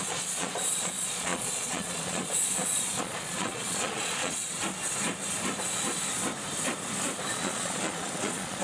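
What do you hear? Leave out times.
BR Standard Class 4 2-6-4T steam tank locomotive 80072 passing with a train of coaches, giving off a loud steady hiss of steam mixed with the clatter of wheels on the rails.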